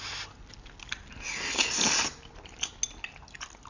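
Sauce-coated noodles being slurped and chewed, with one long loud slurp about two seconds in, then wet chewing with small clicks.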